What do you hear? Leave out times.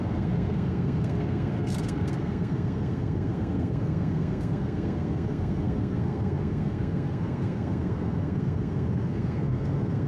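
Steady cabin noise of a Boeing 787-9 in flight, heard from a window seat over the wing: a deep, even rush of airflow and its Rolls-Royce Trent 1000 engines.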